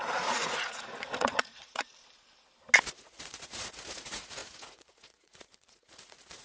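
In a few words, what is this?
rustling vegetation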